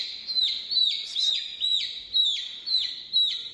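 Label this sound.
chick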